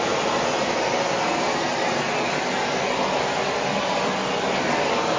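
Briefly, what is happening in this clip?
Steady blowing noise, even throughout.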